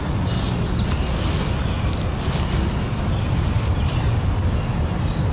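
Outdoor ambience: birds chirping now and then over a steady low rumble.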